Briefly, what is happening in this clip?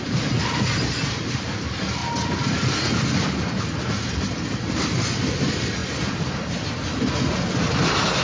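Freight cars rolling past close by: a steady rumble of steel wheels on rail with rhythmic clacking as each set of wheels passes.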